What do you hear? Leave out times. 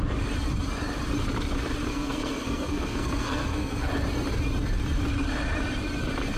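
Pivot Firebird mountain bike being ridden down a rocky trail: wind rushing over the GoPro's microphone and tyres rolling over rock.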